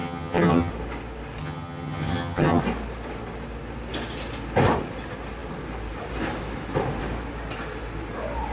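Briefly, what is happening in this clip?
Demolition excavators striking a reinforced-concrete building frame.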